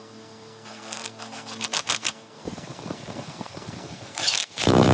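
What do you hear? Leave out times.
Cordless impact driver hammering bolts home into an old electric motor's cast-iron end cover, in a series of short bursts of rapid clicking with pauses between them.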